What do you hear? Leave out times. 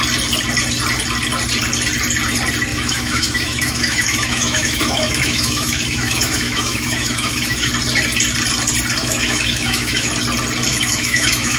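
Aquarium water trickling and dripping steadily, with a faint steady hum beneath it.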